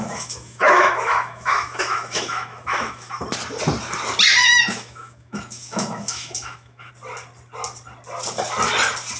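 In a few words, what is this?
dogs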